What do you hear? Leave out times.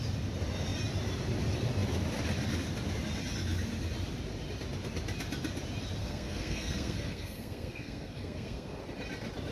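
Double-stack intermodal freight train's well cars rolling past close by: a steady rumble of steel wheels on the rails with repeated clicking.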